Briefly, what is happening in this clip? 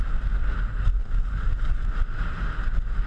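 Wind buffeting the microphone of a helmet-mounted camera over the rumble and rattle of a downhill mountain bike riding a rough dirt trail, with frequent small knocks from the bike over roots and rocks.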